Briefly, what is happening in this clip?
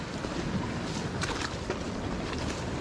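Sea surf breaking and washing over rocks, with wind on the microphone.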